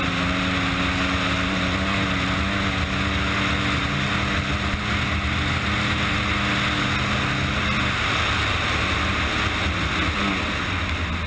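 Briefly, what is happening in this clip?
Honda CRF250R's four-stroke single-cylinder engine running hard under way.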